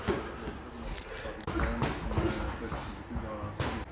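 Boxing sparring: several sharp smacks of padded gloves landing on gloves and headgear, the loudest right at the start and just before the end, over indistinct voices.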